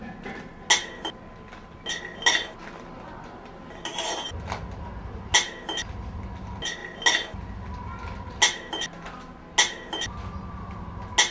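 Spatula striking and scraping a metal kadhai while stirring peanuts, sharp ringing clinks about every second or so, often in quick pairs, with a low rumble underneath in the second half.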